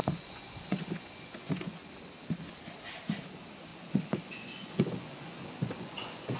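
Footsteps on a wooden boardwalk, a short thud about every second or less, over a steady high-pitched insect chorus.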